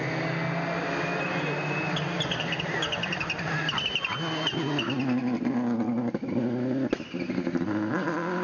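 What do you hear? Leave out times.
Rally cars driven hard one after another through tarmac corners, their engines revving up and dropping back repeatedly through gear changes, with tyre squeal and skidding.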